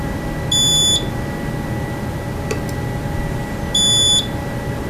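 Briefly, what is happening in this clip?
Strain-gauge spot welder beeping.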